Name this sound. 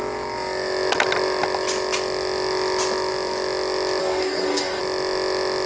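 lightsaber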